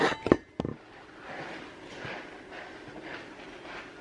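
Phone-camera handling and clothing rustle: a few sharp knocks and scrapes in the first second, then a faint, soft rustling.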